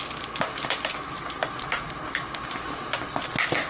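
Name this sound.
kitchen utensils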